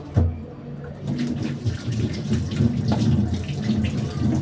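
Kitchen tap running into a stainless-steel sink while fruit is rinsed by hand under it, the water splashing steadily. A soft knock sounds about half a second in.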